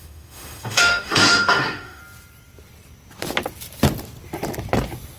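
A loud metal clatter with a brief ringing note about a second in, then several lighter knocks and thuds.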